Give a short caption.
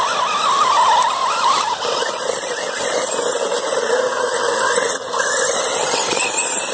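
Small electric 1/12-scale two-wheel-drive RC truck's motor and gears whining as it drives over wet gravel, the pitch rising and falling with the throttle.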